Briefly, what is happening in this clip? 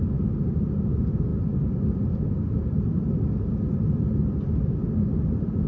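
Steady low rumble of engine and airflow noise inside an Airbus A321-231's passenger cabin, with its IAE V2500 turbofans running. There is a faint hum of steady tones above the rumble.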